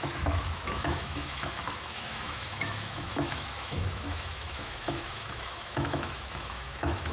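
Boiled mutton pieces frying in hot oil with crushed garlic and ginger in a non-stick kadhai, sizzling steadily while a wooden spatula stirs them, with irregular scrapes and knocks of the spatula against the pan.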